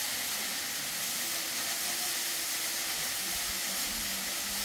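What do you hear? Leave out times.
A steady outdoor hiss.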